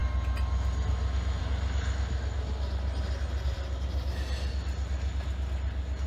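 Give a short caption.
Norfolk Southern freight train rolling through a level crossing with a low, steady rumble, while the crossing's warning bell rings in fast, even strokes.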